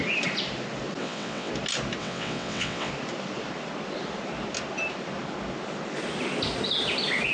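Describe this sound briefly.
Songbird chirping in two short bursts of quick, up-and-down phrases, over a steady low hiss. In between there are three sharp clicks.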